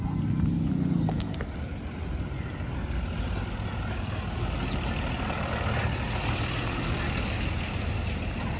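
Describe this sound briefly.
IC CE school bus heard from inside the cabin while driving.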